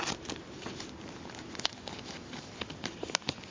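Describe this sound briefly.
Thin clear plastic bags crinkling as they are handled and pulled from their bundle: a string of irregular sharp crackles.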